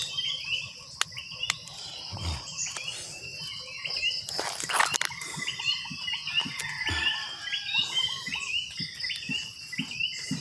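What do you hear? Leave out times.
Night insects trilling steadily at a high pitch, with many short chirping calls over them.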